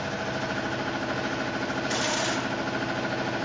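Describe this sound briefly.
A motor running steadily with a constant hum.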